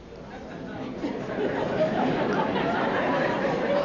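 Audience murmuring and chattering among themselves, swelling from near quiet to a steady hubbub over the first couple of seconds.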